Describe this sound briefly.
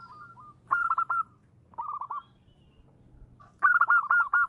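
Zebra dove (perkutut) cooing.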